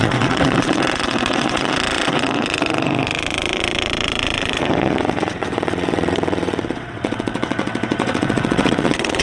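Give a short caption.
Engine of a Volkswagen Beetle rat rod running as the car rolls slowly by, its revs rising and falling several times.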